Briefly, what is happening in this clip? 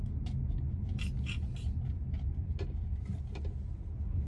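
Steady low rumble of a car's engine and road noise heard inside the cabin while driving, with a few faint, irregular clicks.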